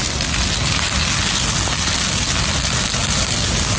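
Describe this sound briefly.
Forest fire burning through trees and brush: a steady hiss of flames with many small crackles and pops scattered throughout.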